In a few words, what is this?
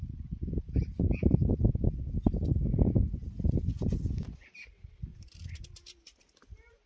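wind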